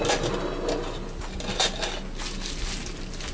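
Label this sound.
cutlery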